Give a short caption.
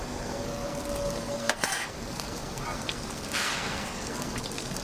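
Battered squid strips deep-frying in a wok of hot oil: a steady sizzle, with a few sharp clicks of metal tongs.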